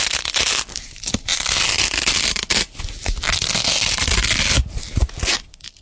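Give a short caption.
Hook-and-loop (Velcro) strips being repeatedly peeled apart and pressed back together close to the microphone.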